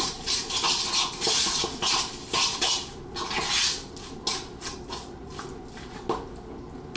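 A utensil stirring a wet tuna, egg and breadcrumb patty mixture in a bowl, with irregular scraping and mushing strokes against the bowl several times a second. The stirring grows sparser about halfway through, and a single sharp click of the utensil on the bowl comes near the end.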